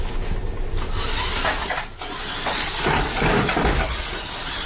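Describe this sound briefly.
A VEX competition robot driving and working on the field.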